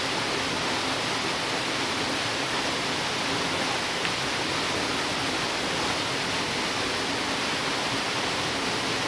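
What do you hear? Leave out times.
Steady rush of flowing river water, a loud, even noise that does not change.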